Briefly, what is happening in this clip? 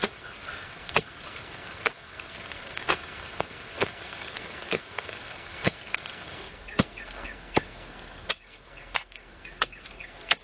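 A long metal blade chopping into hard, root-filled soil in repeated sharp strikes.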